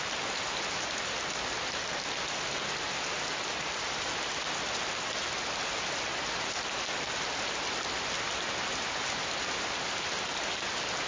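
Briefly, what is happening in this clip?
Steady rainfall: an even hiss of rain with scattered sharper taps of single drops landing.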